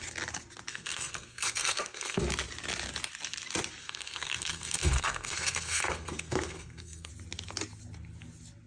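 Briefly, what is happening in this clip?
Pokémon trading card booster pack wrappers being torn open and crinkled by hand, in two long stretches with sharp rips.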